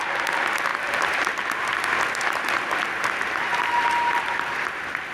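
A large audience applauding, many hands clapping at once, thinning out and fading near the end.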